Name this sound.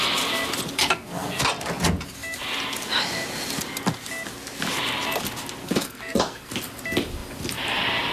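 ventilator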